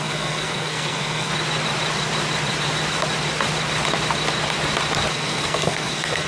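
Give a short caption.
Aquarium air pump humming steadily while its air stones bubble in a bucket of water and worm castings, aerating the compost tea, with a few sharp knocks and clicks of handling.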